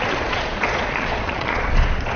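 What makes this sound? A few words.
applause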